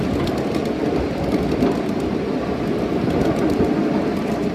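A ride-on 1/8-scale miniature train running along its track: a steady rumble of wheels on rail with faint, irregular clicking.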